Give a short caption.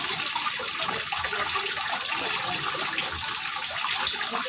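Water from a terrace wall fountain running down a grooved stone panel and splashing into a small pond basin: a steady, even trickling rush.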